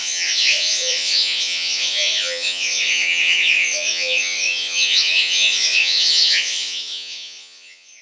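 A dense chorus of small songbirds chirping and calling, many high notes overlapping at once. It fades in at the start and fades out about a second before the end.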